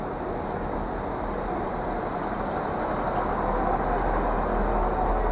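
Northern Class 155 diesel multiple unit moving slowly along the platform, its underfloor diesel engines running steadily, growing a little louder toward the end.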